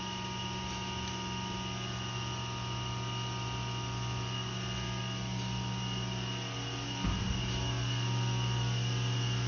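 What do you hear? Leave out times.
Dover hydraulic elevator's pump motor running with a steady electric hum.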